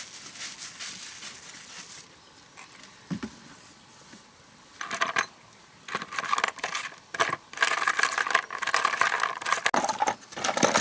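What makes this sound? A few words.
metal pipe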